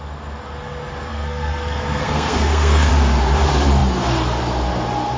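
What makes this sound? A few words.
diesel train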